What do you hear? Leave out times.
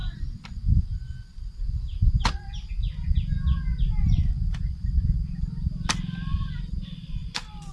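A long-handled digging tool chopping and scraping into damp clay soil, giving repeated dull thuds and occasional sharp knocks, while small birds chirp.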